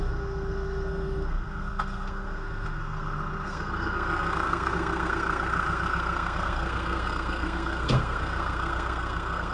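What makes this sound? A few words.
backhoe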